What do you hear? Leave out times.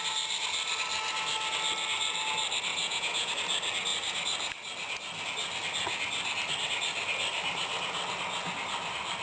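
Sound decoder of a Roco H0 model steam locomotive playing its running sound through the model's small loudspeaker: rapid steam chuffing and hiss, mixed with the rolling of the train on the track.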